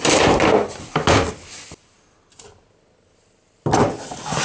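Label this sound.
coffee machine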